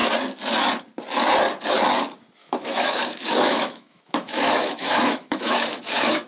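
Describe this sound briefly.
A broom sweeping dirt along a ribbed pickup truck bed, its bristles scraping in quick repeated strokes.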